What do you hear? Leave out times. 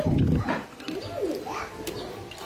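Hands squeezing and stirring wet, blended spinach pulp in water in a plastic bucket, with soft splashing and sloshing. Faint cooing calls come and go in the background.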